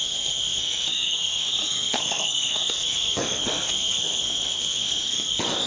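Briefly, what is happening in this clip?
A continuous barrage of bottle rockets launching from a homemade multi-tube launcher: a steady, dense high whistling hiss.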